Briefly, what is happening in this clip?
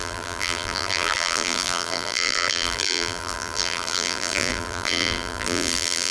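Dishes being washed by hand in a stainless-steel kitchen sink: plates and utensils clink and clatter at intervals.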